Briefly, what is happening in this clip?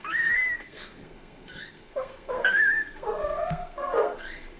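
Newborn Scottish Fold–British Shorthair kitten mewing over and over, calling to its mother cat.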